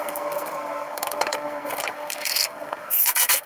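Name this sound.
lumber handling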